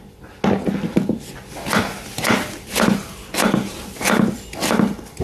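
Cleaver chopping pieces of a white vegetable on a round wooden chopping block: about ten sharp chops, unevenly spaced, roughly one every half second or so.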